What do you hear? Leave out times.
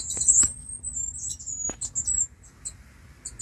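Mongolian gerbils squeaking.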